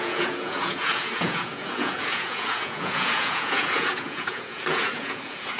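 Soft rubbing and handling noise of hands rolling and twisting dough on a floured table and laying it on a sheet tray, with a few light knocks, one clearest about four and a half seconds in.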